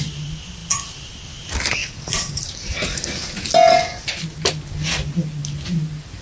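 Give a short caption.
Scattered clinks and knocks of bowls and kitchen utensils being handled.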